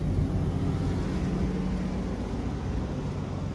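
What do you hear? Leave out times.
A truck's engine idling.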